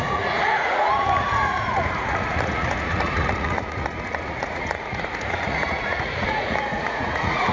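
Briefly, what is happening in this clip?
Volleyball rally on a gym floor: the ball thumping off players' hands and arms, with sneakers squeaking on the hardwood. Spectators and players talk and shout throughout.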